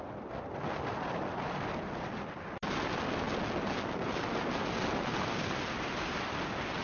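Hurricane-strength wind blowing hard and buffeting the microphone, a loud, steady rush of wind noise. About two and a half seconds in it cuts to an even louder, harsher stretch, which drops back near the end.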